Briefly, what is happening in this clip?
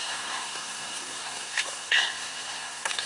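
A few faint, scattered clicks, about five, over a low steady hiss.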